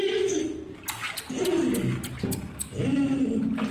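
A trapped dog whining in drawn-out, falling cries, three or four times, from a water-filled pit. In the middle come a few sharp clicks or splashes of the water.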